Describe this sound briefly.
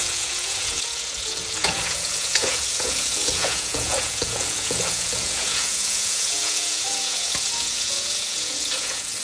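Diced sausage sizzling in hot oil in a stainless steel pan.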